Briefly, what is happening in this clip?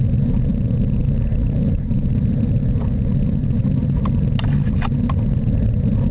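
Wind rushing over the microphone of a camera riding on a model rocket as it descends under its parachute: a loud, steady low rumble, with occasional sharp clicks.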